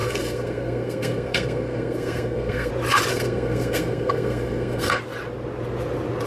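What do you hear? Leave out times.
A chef's knife chopping cabbage on a plastic cutting board: separate sharp knocks of the blade on the board at irregular intervals.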